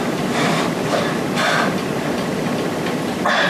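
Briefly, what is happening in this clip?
A woman breathing hard from exertion.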